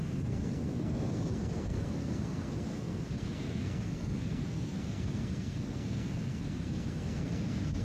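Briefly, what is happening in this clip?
Wind buffeting the microphone outdoors: a steady low rumble that swells and eases a little, with no distinct sounds on top.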